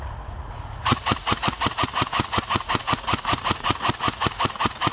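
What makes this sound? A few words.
airsoft gun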